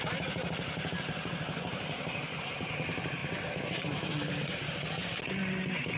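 Motorcycle engine running with an even, rapid firing beat, dipping a little in loudness in the middle and picking up again.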